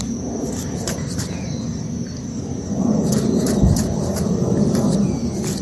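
Steady high insect trill, like a cricket, with scattered sharp clicks. From about three seconds in comes louder rustling of dry grass underfoot, with a single thump near the four-second mark.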